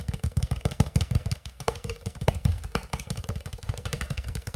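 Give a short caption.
Clear plastic water bottle squeezed and twisted in the hands right up close, giving a continuous dense crackling of the ridged plastic with low handling thumps mixed in.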